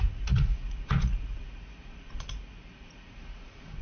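A few faint, short clicks of a computer keyboard and mouse, spread out over low room noise.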